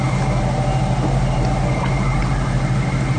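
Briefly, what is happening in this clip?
Brother ScanNCut cutting machine drawing at slow speed with a quill pen in its carriage. Its motors give a low, steady hum with a few faint ticks.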